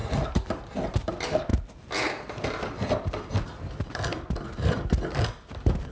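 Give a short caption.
A rasp worked back and forth in repeated scraping strokes over a wooden axe-handle blank, rough-shaping it down to marked guide lines.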